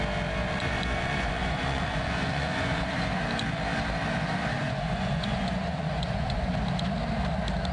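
Inside the cabin of a Datsun 1200 rally car fitted with a Nissan SR20VE engine: the engine runs hard at high revs under full throttle on gravel, then the driver lifts off and the revs drop near the end. A few sharp ticks sound through it.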